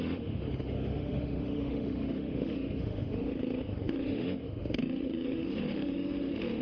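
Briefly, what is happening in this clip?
Onboard sound of a desert race vehicle at speed: the engine runs hard, its pitch rising and falling with the throttle.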